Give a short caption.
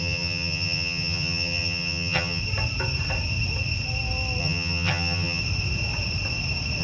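Steady, high-pitched insect drone, typical of a cricket or cicada, holding one unbroken tone.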